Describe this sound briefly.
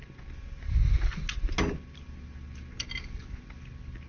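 A metal spoon clinking and scraping in a small ceramic bowl while scooping.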